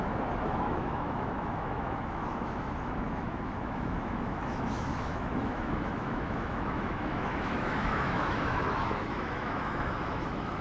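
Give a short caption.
Busy city street ambience.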